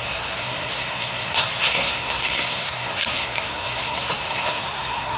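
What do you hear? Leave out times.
Boston Terrier puppy chewing and tearing at grass: irregular crunchy clicks and crackles.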